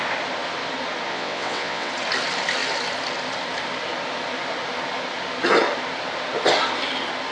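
A rag rubbing and scuffing over a smooth plastic tube used as the hatch mold: a sharp click at the start, a soft wiping patch a couple of seconds in, then two short, louder scuffs near the end, over a steady background hiss.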